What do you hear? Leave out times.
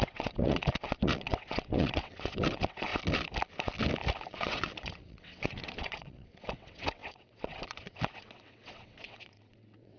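Wind buffeting the microphone of a foot-mounted GoPro Hero2 as the jumper descends under an SF-10A round parachute, a loud low rumble.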